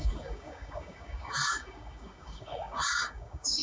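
A crow cawing faintly, two short harsh caws about a second and a half apart.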